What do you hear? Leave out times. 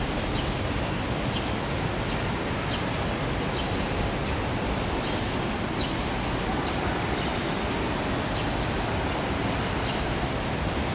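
Steady low outdoor background rumble with scattered short, high bird chirps and a few quick rising calls.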